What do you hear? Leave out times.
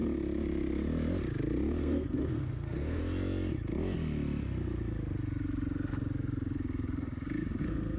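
Dirt bike engine running steadily under way, its pitch dropping and climbing again several times as the throttle is eased off and reopened.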